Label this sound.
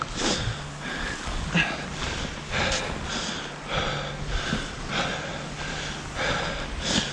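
breathing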